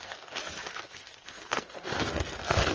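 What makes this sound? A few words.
paper wrapping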